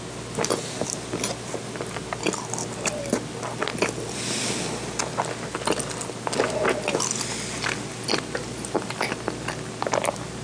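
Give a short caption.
Close-miked eating sounds: chewing with wet mouth clicks scattered through.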